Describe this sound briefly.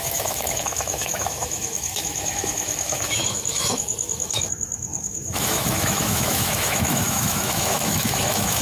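Fuchka puris frying in hot oil in a karahi: a low sizzle with a few light clicks, over a steady high-pitched tone.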